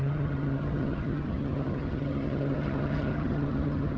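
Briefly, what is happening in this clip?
Four-wheel-drive vehicle being driven on a soft sand track: the engine runs with its revs changing up and down, over a dense rumble of tyre and wind noise.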